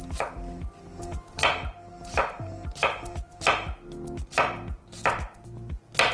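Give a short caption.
Chef's knife slicing through a fresh cucumber on a wooden cutting board.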